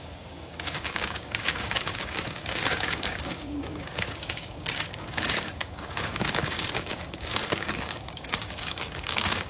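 Plastic instant-ramen packaging crinkling in uneven spurts as it is handled and opened, beginning about half a second in.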